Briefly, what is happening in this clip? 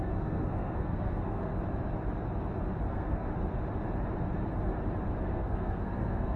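Steady drone of a semi truck cruising at highway speed, heard from inside the cab: engine and tyre noise.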